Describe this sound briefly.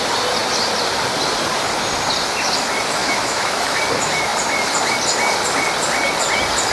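Outdoor background noise with small birds chirping.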